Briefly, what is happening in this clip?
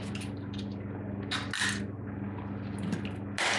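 Plastic Heinz tomato ketchup squeeze bottle squeezed upside down over a plate.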